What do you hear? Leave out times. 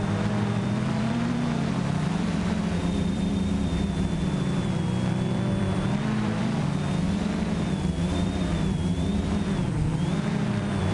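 Quadcopter's electric motors and propellers buzzing loudly and steadily, heard from the GoPro mounted on its frame, with a high whine above the hum; the pitch wavers slightly as the motor speeds change.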